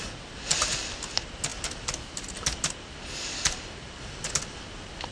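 Typing on a computer keyboard: faint, irregular keystrokes as an email address is entered.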